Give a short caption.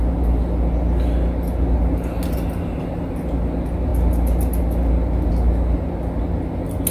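Small metal parts of an Evva 3KS lock clicking as the brass plug and a thin steel tool are handled during reassembly.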